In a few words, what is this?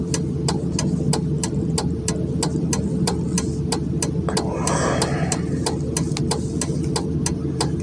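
ticking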